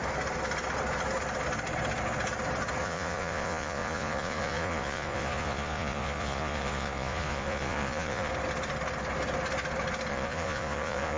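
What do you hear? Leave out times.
Swaraj 834 XM tractor's diesel engine running steadily under load, driving a Malwa paddy thresher as sheaves are fed into its spinning drum, with a constant hum over the engine's low rumble.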